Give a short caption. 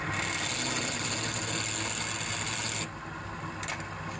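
Wooden blank spinning on a lathe while a hand-held turning tool cuts into it: a rasping scrape of steel on wood that swells and eases as the tool is pressed in and backed off, over a faint steady hum from the lathe.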